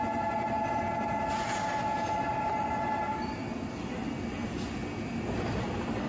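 Busan–Gimhae light rail train at the station with a steady running rumble and a high two-pitched whine or squeal held level, which stops about three and a half seconds in.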